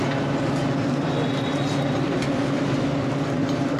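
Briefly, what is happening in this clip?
Metal spatula clinking and scraping against a large iron tawa as paranthas cook.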